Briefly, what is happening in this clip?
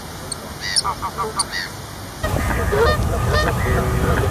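Meadow and water birds calling, with goose-like honking calls. First comes a quiet run of short, quickly repeated calls.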